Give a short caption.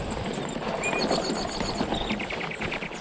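Cube Acid Hybrid hardtail e-mountain bike rolling over a dirt forest trail: tyres crunching on the ground and the bike rattling and knocking over bumps and roots, with frequent sharp clacks.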